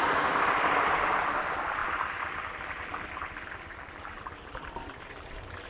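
Diced potatoes and carrots deep-frying in hot cooking oil in a large wok just after being dropped in: a hard sizzle with crackles that is loudest at first and slowly dies down.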